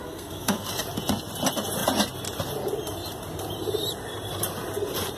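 Domestic pigeons in a loft cooing softly, with several sharp clicks and knocks.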